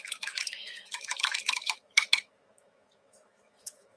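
Light clicks and scratchy taps in quick clusters over the first two and a half seconds, then a single click near the end: small painting tools being handled on the work table.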